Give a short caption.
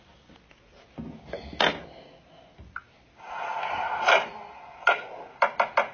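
Upright piano being played.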